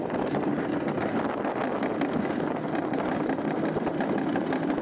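Summer toboggan sled running fast down a stainless-steel trough track: a steady rattling noise with frequent small clicks from the sled on the metal.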